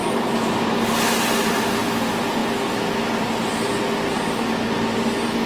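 Steady running noise of a train heard from on board, with an even hum and a brief hiss about half a second in.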